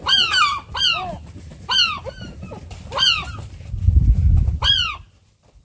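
Herring gulls calling: about six short calls, each sliding down in pitch, two close together near the start and the rest spaced about a second apart. A low rumble joins in over the last second and a half.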